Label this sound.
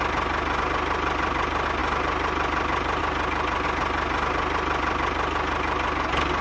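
tractor engine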